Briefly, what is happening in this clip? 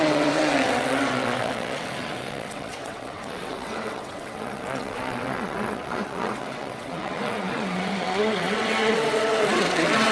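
Motors of radio-controlled model speedboats running fast on the water. Several motor notes overlap, their pitch rising and falling with throttle.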